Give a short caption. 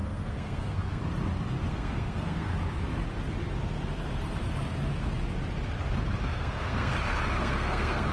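Road traffic with a steady low engine rumble.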